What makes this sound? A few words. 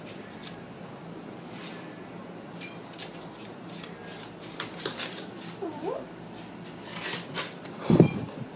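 parrot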